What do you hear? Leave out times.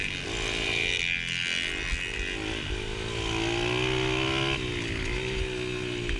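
Mini dirt bike engine racing, picked up close from the handlebars: its pitch climbs and falls again and again as the throttle is opened and shut and the gears change.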